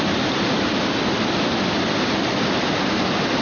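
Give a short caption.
A 70-foot waterfall rushing, a loud and unchanging wash of falling water.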